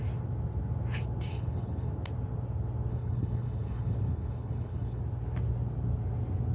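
Steady low mechanical rumble with a hum, with a few faint short rustles and one sharp click about two seconds in.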